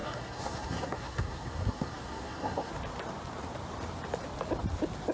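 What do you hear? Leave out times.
Chickens.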